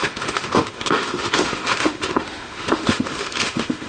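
Thin clear plastic packet crinkling and rustling in short, irregular bursts as it is handled and opened.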